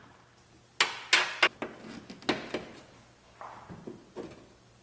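Plastic wiring-harness clips being unclipped and popped off a 2020 Acura RDX door: a quick run of sharp clicks and snaps about a second in, then a few softer ones.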